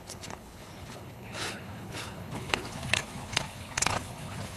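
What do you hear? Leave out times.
Handwork on a wooden drill handle clamped in a bench vise.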